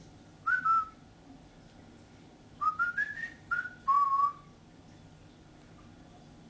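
Cockatiel whistling: a short note about half a second in, then a quick run of notes stepping upward, followed by two longer notes, the last one lower. A few faint clicks near the end.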